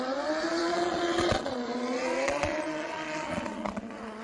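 Drag-racing car's engine accelerating hard down the strip. Its pitch rises, drops at a gear change about one and a half seconds in, climbs again, then holds and fades as the car pulls away into the distance.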